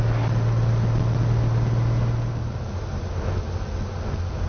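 Air-cooled flat-six of a 1983 Porsche 911SC heard from inside the cabin, pulling steadily in fourth gear with a low drone; about two and a half seconds in the note drops slightly in pitch and level as the throttle eases off. No grinding or gear noise comes from the freshly rebuilt 915 gearbox.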